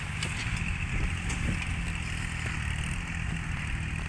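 A tractor engine running steadily, a low even drone with no letup.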